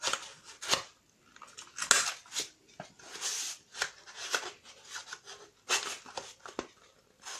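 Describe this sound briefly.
Handheld corner punch cutting the corners of kraft cardboard cards.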